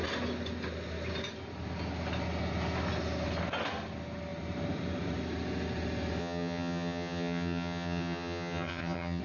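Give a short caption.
Hydraulic excavator's diesel engine running steadily, with scattered sharp clanks and knocks as its bucket works through rock and gravel.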